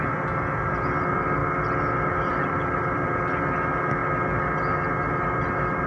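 Steady drone of the KM Kirana 1 ship's engines and machinery while it comes alongside the pier: a low rumble with several steady humming tones over it.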